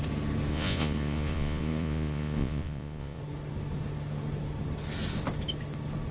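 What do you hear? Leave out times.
Sailboat's inboard engine running with a steady drone while a sheet winch is cranked to trim the sails.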